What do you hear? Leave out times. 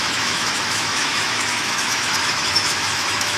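Whiskey bottle filling line running: the conveyor and filling and capping machines give a steady mechanical hiss and hum with a faint constant tone.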